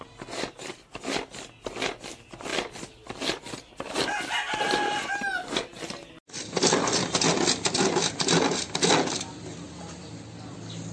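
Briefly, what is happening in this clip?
Electric food chopper running, its spinning blades setting off a rapid, irregular clatter in the plastic bowl.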